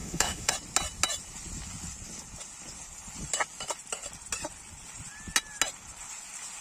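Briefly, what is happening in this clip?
A kitchen knife blade stirring and scraping chopped onions around a metal pan, the steel clicking against the pan in quick runs of knocks, over a faint sizzle of the onions frying.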